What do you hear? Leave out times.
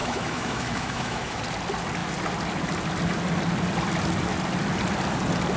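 Small mountain creek babbling and flowing steadily over stones.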